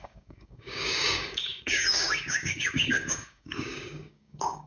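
A man's quiet breathing and soft whispered muttering in several short breaths, with a couple of faint ticks.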